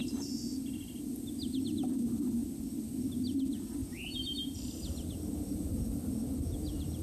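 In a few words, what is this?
birds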